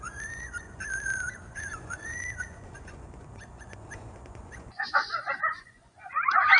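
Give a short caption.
Coyote howling: long wavering high-pitched calls that glide up and down over a low steady rumble.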